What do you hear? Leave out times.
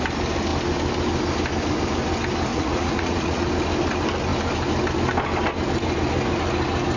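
Hyster S150A forklift's engine running steadily.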